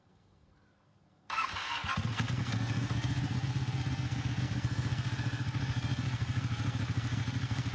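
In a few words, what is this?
motorcycle engine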